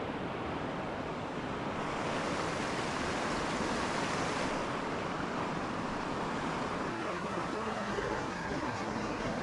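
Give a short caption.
Small mountain creek's water running steadily, a continuous rushing hiss.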